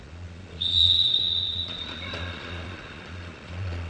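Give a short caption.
Referee's whistle.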